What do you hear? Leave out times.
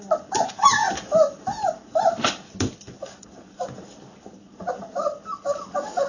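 A litter of 20-day-old German Shepherd puppies whimpering and squeaking, many short high calls in quick succession, with scattered sharp clicks among them.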